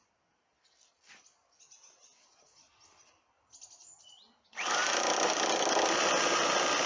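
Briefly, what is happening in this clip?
Corded reciprocating saw with a Zubr 155713-21 (S1111K) 210 mm coarse-tooth wood blade, 3 teeth per inch, cutting through a raw birch log.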